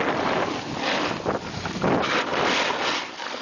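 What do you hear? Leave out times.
Loud wind rushing over the camera's microphone, surging and easing unevenly, from the speed of a skier going downhill with the camera.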